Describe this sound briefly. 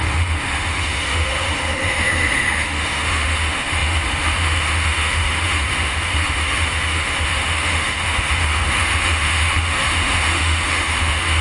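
Kawasaki Ninja EX500 parallel-twin running under way, heard from a camera on the bike itself under a steady rush of wind and road noise with a heavy low rumble.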